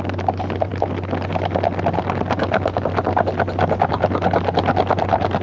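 Thin plastic bag of icing sugar crinkling in quick, irregular crackles as it is tipped and shaken to pour the sugar into a plastic tub, growing busier after about a second. A steady low hum lies underneath.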